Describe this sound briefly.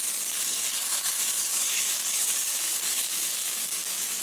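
Julienned ginger and sliced onions sizzling in hot oil in a stainless steel wok, with scattered scrapes and taps of a wooden spatula stirring them against the steel.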